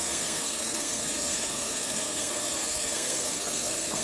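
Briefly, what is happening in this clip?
Bathtub faucet turned on.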